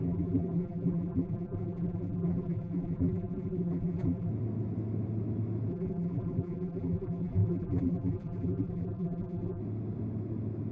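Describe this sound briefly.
Steady low rumble of an airliner cabin in flight: engine and airflow noise at an even level, with a constant low hum.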